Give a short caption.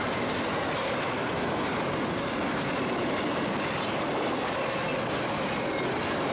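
Freight locomotive air horn sounding for a grade crossing.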